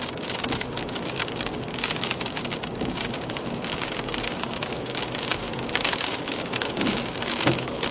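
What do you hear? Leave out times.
Heavy rain hitting the windshield and roof of a moving car, heard from inside the cabin: a dense, continuous crackle of drop impacts that swells and eases.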